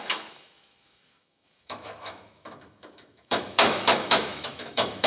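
Hand tool knocking on a car's steel roof panel: a brief clatter, then from about halfway a quick run of sharp metallic taps, roughly three to four a second.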